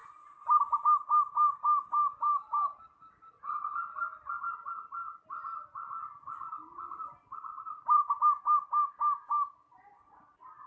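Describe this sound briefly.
Zebra dove (perkutut) cooing.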